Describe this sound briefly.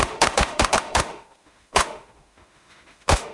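Rapid strings of pistol shots from a 9mm major 2011 pistol, fired in quick bursts of two to seven shots with short pauses between them.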